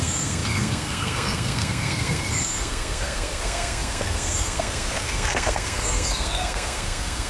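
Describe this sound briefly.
Outdoor woodland ambience: a steady low rumble of background noise with birds chirping, short high calls and sweeping whistles scattered throughout.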